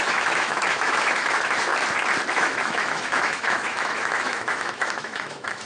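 Audience applauding, a dense patter of many hands clapping that thins out and fades away near the end.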